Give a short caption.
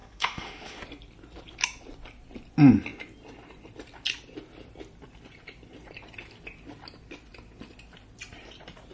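Close-up chewing of grilled lobster tail meat: steady wet mouth sounds and small clicks, with a few louder smacks.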